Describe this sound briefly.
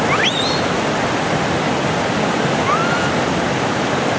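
Steady rush of flowing water, with four short rising high-pitched calls scattered through it.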